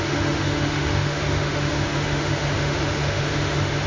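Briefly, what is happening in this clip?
Motorboat engine running steadily, a constant low drone over the rushing hiss of the churning wake and wind.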